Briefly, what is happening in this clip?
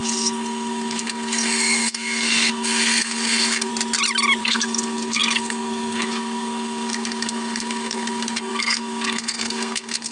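Cordless drill running in short bursts against the sheet-aluminium tank.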